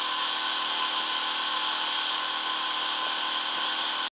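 Tiller-steered outboard motor running steadily at speed, a constant engine note. The sound cuts off suddenly near the end.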